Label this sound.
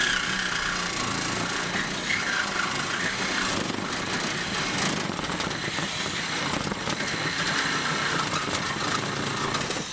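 power tool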